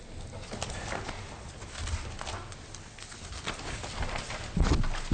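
Paper rustling and pages being leafed through close to a table microphone, with small scattered clicks and handling noises. There is one heavy, deep thump about four and a half seconds in.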